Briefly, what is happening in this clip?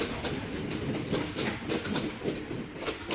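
Passenger train's carriages running past close by, wheels clattering over the rail joints in a dense clickety-clack.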